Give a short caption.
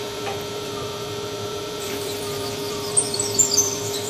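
Industrial woodworking machines running: a steady motor hum with several held tones.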